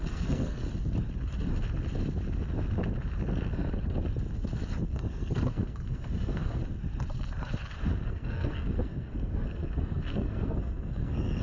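Wind buffeting an action camera's microphone during a fast mountain-bike descent, mixed with a dense run of rattles and knocks from the bike riding over rough, snowy ground.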